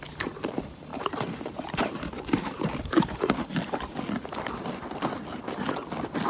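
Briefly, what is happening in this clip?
Alpacas crunching carrots right at the microphone: a quick, irregular run of crisp crunches and chewing.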